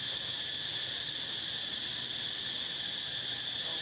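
Loud, steady, high-pitched drone of forest insects, unchanging in pitch and level.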